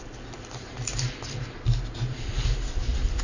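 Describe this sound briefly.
Mosaic basketball trading cards being flipped through by hand: faint light clicks and taps of card edges.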